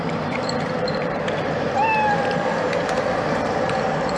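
A cat eating from a bowl, filmed close up, with one short meow about two seconds in.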